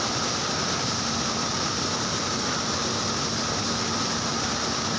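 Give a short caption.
Maize thresher running steadily at working speed, a dense mechanical clatter with a steady high whine through it, while shelled maize kernels pour from its outlet chute into a trailer.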